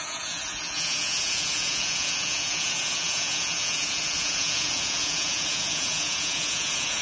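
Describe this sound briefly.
Hardinge CNC lathe turning a tenon on an air-rifle barrel, heard as a loud, steady hiss of coolant spraying onto the work.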